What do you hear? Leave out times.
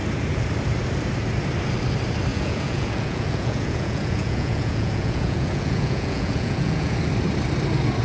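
Steady rumble of road traffic, with no single vehicle standing out.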